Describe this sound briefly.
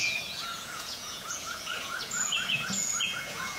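Several small songbirds singing and calling in a forest: many short high chirps and whistled notes overlapping.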